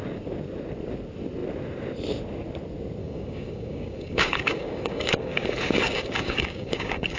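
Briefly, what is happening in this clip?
Steady rumbling noise on a GoPro helmet camera moving over a snowy mountainside, the sound of wind and movement on the microphone.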